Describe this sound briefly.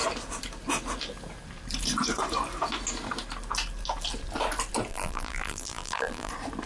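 Close-miked wet eating sounds of soy-sauce-marinated raw lobster: chewing, sucking and lip smacking, many small wet clicks.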